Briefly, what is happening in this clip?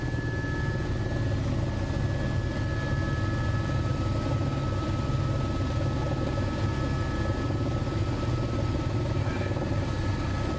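Steady drone of a helicopter's engine and rotor, a low hum with a thin, steady high whine above it.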